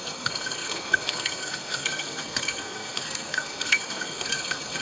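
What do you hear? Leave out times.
Fine copper wire being wound in close turns around a fly hook held in a vise.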